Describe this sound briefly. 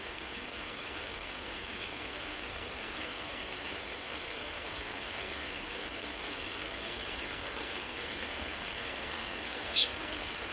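A steady, high-pitched chorus of insects runs without a break. A couple of faint short chirps sit above it.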